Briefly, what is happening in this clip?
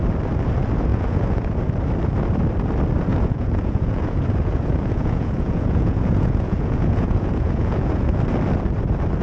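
Steady wind rush over the microphone of a motorcycle riding at speed.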